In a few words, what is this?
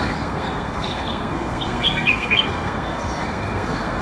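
bird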